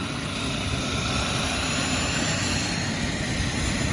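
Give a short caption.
Kingtech K45 turboprop turbine on a radio-controlled Pilatus PC-6 Porter model in flight: a high turbine whine over a steady roar, its pitch rising and falling as the plane flies around.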